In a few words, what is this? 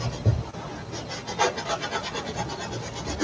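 paintbrush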